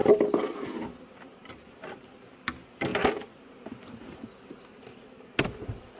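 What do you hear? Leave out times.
Honey bees buzzing around an open hive, their hum wavering in pitch as bees fly close by. Now and then come sharp knocks and scrapes of wooden hive frames and boxes being handled.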